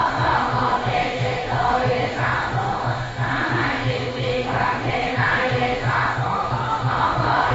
Mengjia Longshan Temple, Taipei - Chanting
hundreds of old woman are sitting in the temple chanting together, Sony PCM D50 + Soundman OKM II